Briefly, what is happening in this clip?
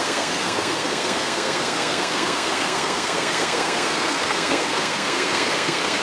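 Shallow rocky stream running, a steady rush of water over stones.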